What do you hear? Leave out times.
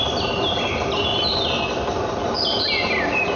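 Several songbirds singing and chirping in quick, overlapping phrases over a steady background hum.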